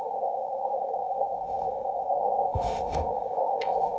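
Kenwood HF transceiver's receiver audio: a steady band-noise hiss heard through a narrow 500 Hz filter as the VFO is tuned down the 40 m band. A couple of soft knocks come about three seconds in.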